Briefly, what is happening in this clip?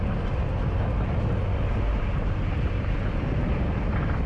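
Toyota SUV driving along a rough dirt track: a steady rumble of engine and tyres, with wind buffeting the microphone held out of the window.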